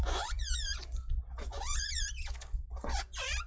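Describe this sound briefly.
Double-sided adhesive tape squeaking as it is pulled out in a strip from under a laptop LCD panel. There are about four high squeals, each with a wavering, sliding pitch.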